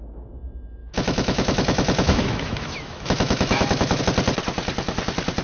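Heavy machine-gun fire that starts suddenly about a second in after a low rumble, a rapid run of shots that dips briefly just past halfway and then carries on.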